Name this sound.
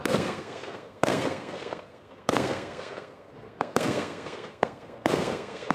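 fireworks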